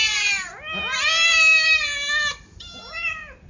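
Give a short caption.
Several hungry cats meowing over one another, drawn-out calls that rise and fall in pitch.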